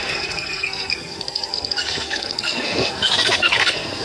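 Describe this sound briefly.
Wild animal sounds in the bush.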